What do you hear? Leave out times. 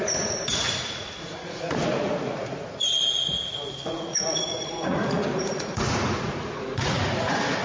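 A basketball bouncing on a gym floor as players dribble, with short high sneaker squeaks and shouting voices in a large echoing hall.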